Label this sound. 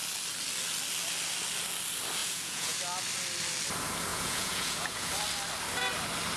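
fire hose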